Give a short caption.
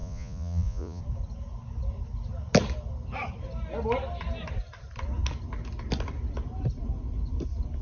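Outdoor baseball-field sound: wind rumbling on the microphone and distant voices.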